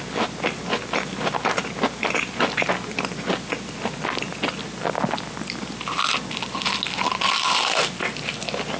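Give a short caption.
Close-miked chewing of a deep-fried Oreo: a steady run of sharp crunches as the fried batter and cookie are chewed.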